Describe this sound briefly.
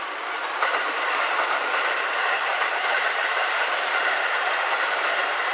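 Keio Line electric commuter train passing over a level crossing.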